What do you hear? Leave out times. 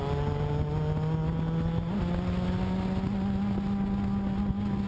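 Racing kart's two-stroke engine at full throttle, heard onboard.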